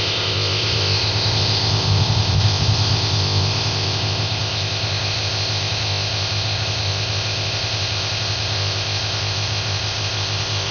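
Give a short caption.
Small brush cutter engine running at a steady, unchanging speed while it drives a water pump attachment.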